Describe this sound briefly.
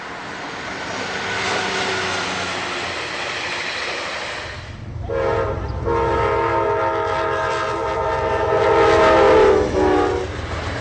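Locomotive air horns: a multi-chime horn sounds blasts over a low engine rumble, the last three long, short, long, the pattern blown for a grade crossing. After a quieter stretch of train running noise, another loud long horn blast comes as a passenger train passes, its wheels clattering on the rails.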